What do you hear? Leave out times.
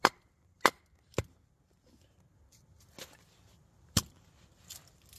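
Small hatchet splitting kindling from a short piece of firewood.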